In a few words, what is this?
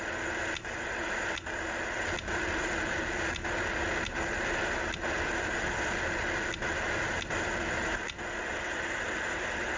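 fan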